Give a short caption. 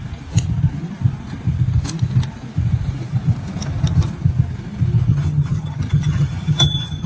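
Light metallic clinks and taps of tools and engine parts being handled, over a low, uneven rumble.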